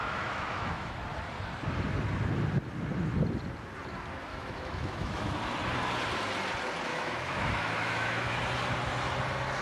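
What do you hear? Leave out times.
Street traffic on a camcorder's own microphone: single-decker buses' diesel engines running and pulling away, with wind noise on the microphone. The noise swells and eases in three long surges.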